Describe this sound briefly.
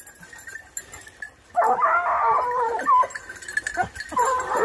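A pack of wire-haired hunting hounds baying in overlapping, wavering cries.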